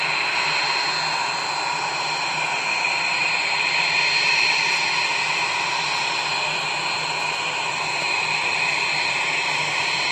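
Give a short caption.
USAF T-1A Jayhawk's twin Pratt & Whitney JT15D turbofans running at taxi power.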